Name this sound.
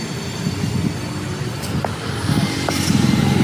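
vehicle engine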